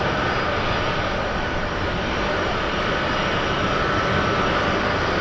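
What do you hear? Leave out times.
Boeing C-17A Globemaster III's four Pratt & Whitney F117 turbofans running at taxi power: a steady jet whine over a low rumble.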